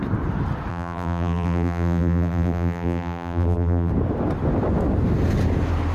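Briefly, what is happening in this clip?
Strong wind buffeting the microphone of a camera carried on a moving bicycle, a steady low rumble that never lets up, with road traffic passing alongside in the later part.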